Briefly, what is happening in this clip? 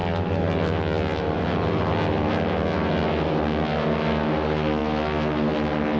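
Several North American T-6 Texan trainers' Pratt & Whitney R-1340 radial engines and propellers running at power as the formation pulls up into a climb.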